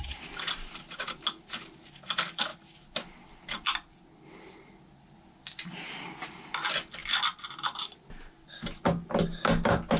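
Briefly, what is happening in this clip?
A hex key and the clip-on plastic trim at the rear wheel of a Xiaomi Mi 1S e-scooter being handled.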